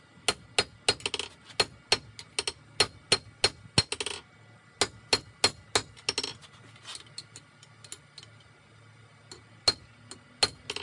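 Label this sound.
hammer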